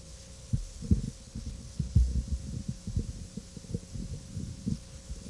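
Irregular low thumps and rumbling on the microphone, starting about half a second in, over a faint steady hum.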